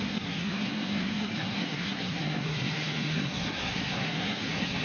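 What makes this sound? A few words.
aircraft engine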